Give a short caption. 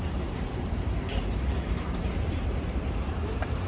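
FEC freight train of hopper cars rolling past, a steady low rumble of wheels on rail with a few faint, irregular clicks.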